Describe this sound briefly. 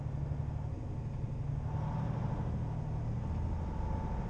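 Semi-truck's diesel engine running as the truck drives, heard from inside the cab, with a steady low hum and road noise.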